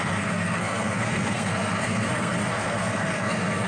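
Niche Zero conical-burr coffee grinder running, grinding a dose of coffee beans fine for espresso: a loud, steady motor whir.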